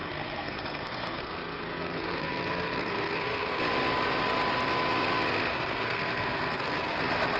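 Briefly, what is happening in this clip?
Gas snow blower's small engine running steadily while its auger throws snow.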